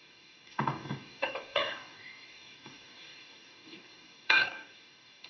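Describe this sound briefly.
Steel spoon knocking and scraping against a stainless steel mixer-grinder jar and bowl while ground paste is emptied out: a quick cluster of ringing metal clinks.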